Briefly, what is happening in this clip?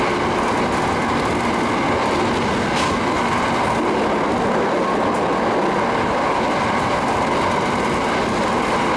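Steady running noise of a JR East 701 series electric train heard from inside the car: wheels rolling on the rails at speed with a constant rumble.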